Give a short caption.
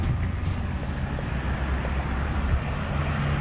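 Low, steady engine-like rumble with wind on the microphone.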